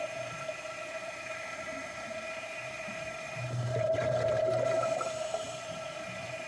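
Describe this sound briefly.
Scuba diver breathing through a regulator underwater.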